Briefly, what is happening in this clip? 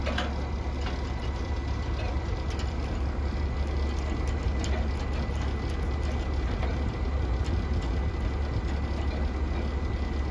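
Dump truck engine idling steadily, with scattered metallic clinks from the chains, shackles and wrench on the turnbuckles.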